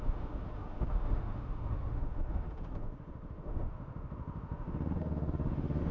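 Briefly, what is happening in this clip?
Honda CBR125R single-cylinder motorcycle engine running under heavy wind noise on the camera microphone while riding.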